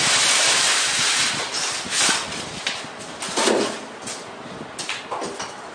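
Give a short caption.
Large corrugated cardboard TV carton being opened and handled: irregular knocks, bumps and scraping of cardboard.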